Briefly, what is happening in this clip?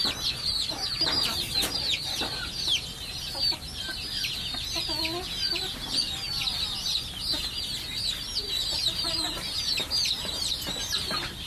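Chickens clucking now and then over a constant din of rapid, high-pitched chirping, with a few short clicks.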